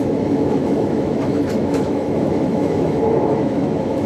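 Appenzeller Bahnen electric train heard from the driver's cab, running steadily along the line with a steady rumble of wheels on rails. A few faint clicks come about a second and a half to two seconds in.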